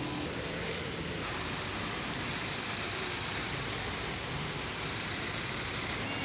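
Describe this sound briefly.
Congested city street traffic: buses, a minibus and cars idling and creeping past with a steady engine rumble.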